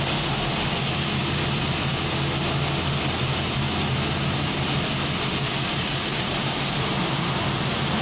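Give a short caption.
Automatic car wash jets spraying water onto a car: a steady hiss over a steady low hum.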